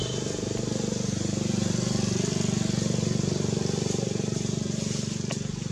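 A small engine running steadily with a fast pulsing beat, swelling about two seconds in and easing off toward the end. A brief high chirp comes at the very start and a sharp tick near the end.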